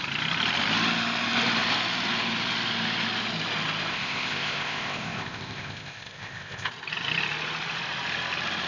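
Kubota L3608 tractor's diesel engine running steadily under load as its front blade pushes soil. The sound drops for a moment about six seconds in, then comes back.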